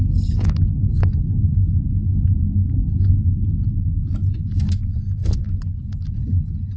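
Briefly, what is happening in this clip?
Low, steady rumble of a car driving, with a few light clicks and rattles.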